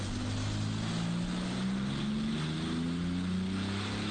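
9ff-tuned Porsche 997 Turbo S twin-turbo flat-six with a Capristo exhaust pulling under load on a chassis dyno during a power run. Its note rises steadily as the revs climb from about 1,400 to past 3,500 rpm.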